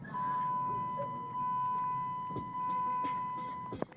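A steady high-pitched tone held for about three and a half seconds, swelling three times, over the low running noise of a car.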